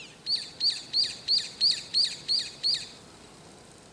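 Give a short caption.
Brown-eared bulbul calling.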